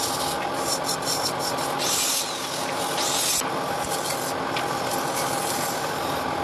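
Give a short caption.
Wood-turning lathe running with a steady motor hum while the spinning wooden vase is worked by hand, rubbing and scraping against the turning wood. The scraping gets louder and hissier in several short stretches.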